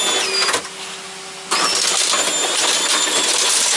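Genie Smart 1 HPc belt-drive garage door opener running a sectional door down, the door's rollers clattering and clicking in the steel tracks over a faint motor whine. The sound dips for about a second early in the run, then picks up again.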